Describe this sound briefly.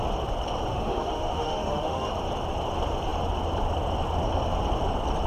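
Steady rushing noise of the Moira River running high in the spring thaw, mixed with wind buffeting the microphone, with a thin steady high whine on top.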